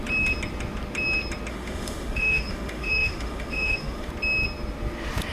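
Kinco touchscreen operator panel giving short, high key-press beeps as values are entered on its on-screen keypad, six beeps at uneven intervals over a steady low hum.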